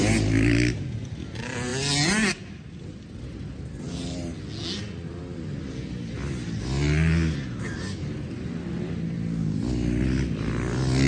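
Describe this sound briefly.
Dirt bikes racing past one after another, their engines revving up and down through the gears as each accelerates by. Several engines overlap, with about half a dozen louder passes close by.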